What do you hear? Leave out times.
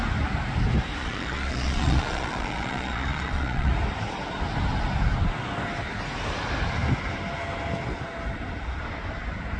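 Jet engines of a Boeing 787 airliner on landing approach, passing low overhead as a loud rush.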